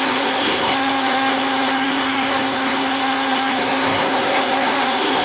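Vacuum cleaner running steadily through its hose as the nozzle is worked over a cardboard floor sheet: an even rushing hum with a constant whine.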